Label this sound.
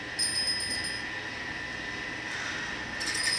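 bicycle bell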